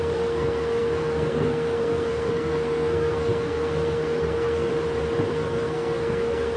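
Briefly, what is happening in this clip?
Steady pure hum, with a faint even fizz underneath from a saltwater electrolytic etching bath bubbling as a DC welder drives current through it.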